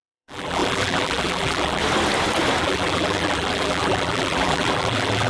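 Fast-flowing river water rushing, cutting in suddenly about half a second in, with a steady low hum underneath.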